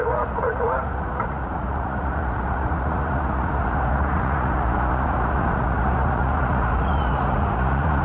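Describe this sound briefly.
Jet airliner engines running steadily on the runway.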